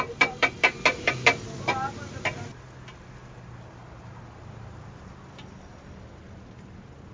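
Metal spatulas clanking against a hot iron tawa in a quick run of about ten ringing strikes, then frying food sizzling steadily on the griddle.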